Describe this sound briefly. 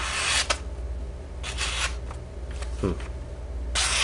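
A flipper knife's uncoated steel blade slicing through a sheet of paper in about six short, scratchy strokes. The cutting is audible, which the owner takes as a sign that the edge is not very sharp.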